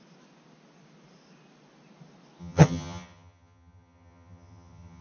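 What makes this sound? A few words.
rifle shot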